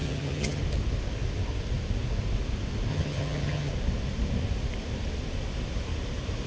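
Steady low rumble of outdoor background noise, with a faint click about half a second in.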